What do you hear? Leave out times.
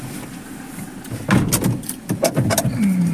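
Car engine and road noise inside the cabin as the car drives: after a few clicks and a knock.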